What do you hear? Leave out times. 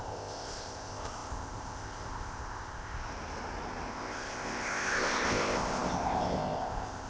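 Road traffic on a street beside the sidewalk: steady tyre and engine noise.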